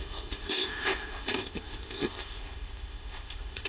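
Light metallic clinks and taps as a thin bronze ball-race plate is handled against a steel clutch sprocket and its studs: one sharper clink just under a second in, then several fainter taps.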